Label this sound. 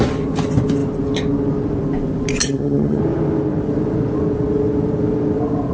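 footsteps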